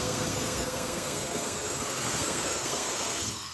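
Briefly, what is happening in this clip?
Dodge Ram 2500's 8.0-litre V10 held at high revs in a burnout, the rear tyres spinning and smoking.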